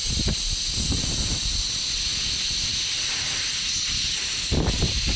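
Compressed air hissing steadily from an air blow gun, blasting leftover wash water out of the opened housing of a jacket cooling fan, with a low fluttering rumble under the hiss.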